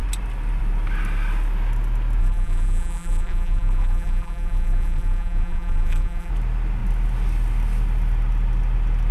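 Steady low rumble of a car's engine and road noise, heard from inside the cabin as the car creeps along in heavy traffic; it grows a little louder about half a second in.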